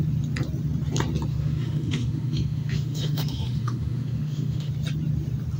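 Paper wrapper of a small chocolate snack cake crinkling in irregular little crackles as it is peeled open by hand, over a steady low hum.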